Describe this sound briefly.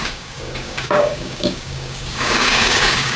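Small handling sounds as paint tubes and palette pans are worked at a table: three light clicks or taps.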